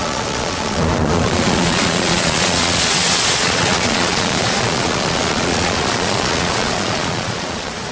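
A rushing noise, even and without any tone, swells up about half a second in, is loudest a couple of seconds later, then slowly fades away.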